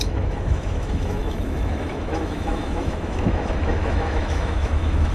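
Steady low rumble and hiss of wind and rolling noise on the microphone of a camera riding along on an e-bike, with one short click about a quarter second in.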